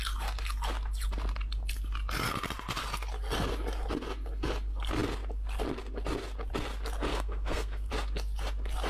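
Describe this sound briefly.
Crunching and chewing of flower-shaped pieces of coloured ice, close to a lapel microphone: a steady run of small crunches as the ice is chewed.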